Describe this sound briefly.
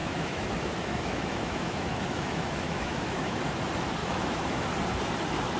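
Muddy storm runoff rushing and splashing down a rocky, eroding hillside gully in a steady, loud rush: heavy-rain water carrying soil off the slope, a warning sign of landslide.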